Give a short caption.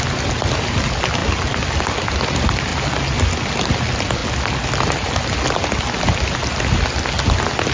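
Rain pattering on dead leaves and the woods around: a steady hiss with many single drops ticking sharply at irregular intervals.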